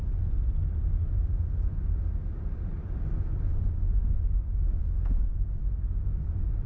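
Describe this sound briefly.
A car being driven, a steady low rumble of engine and road noise.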